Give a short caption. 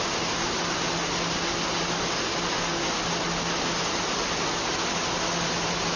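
Steady rush of heavy rain at the station.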